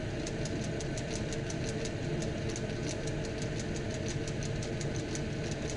Kelmė, Lithuania, ventilation
local cultural center: ventilation hole
Kelmės rajono savivaldybė, Šiaulių apskritis, Lietuva